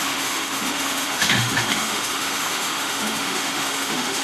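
Steady hum of an induction cooktop running, with coconut milk simmering around the fish in a nonstick pan; a few light taps about one and a half seconds in.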